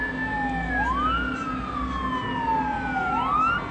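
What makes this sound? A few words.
siren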